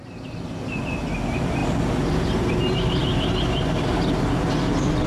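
Outdoor ambience fading in: a steady low background rumble with small birds chirping, including a quick run of repeated chirps about three seconds in.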